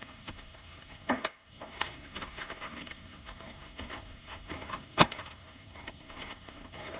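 Paper towel crinkling and rustling as hands press and pat asparagus spears dry, with a few sharp clicks, the loudest about five seconds in.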